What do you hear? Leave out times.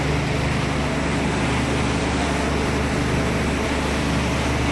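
Corn tortilla chip production line running: machinery noise with a steady deep hum.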